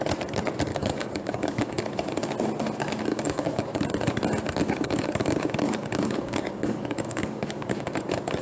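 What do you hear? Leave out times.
Rapid, continuous fingernail tapping and crinkling on a thin plastic water bottle, a dense run of small sharp clicks.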